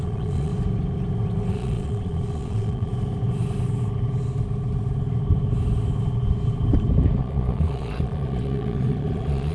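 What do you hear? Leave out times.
Small wooden fishing boat's engine running steadily while the boat travels across the water.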